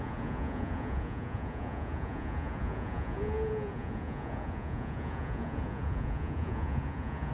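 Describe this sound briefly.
Steady rain falling, an even hiss and patter that runs on without a break.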